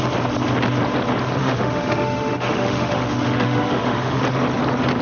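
Motorcycle engine droning steadily at highway cruising speed, with wind rushing over the microphone.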